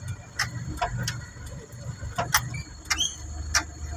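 Truck engine rumbling low from inside the cab as it crawls over a rough dirt track, with irregular clicks and rattles from the cab jolting over the ruts and a brief squeak about three seconds in.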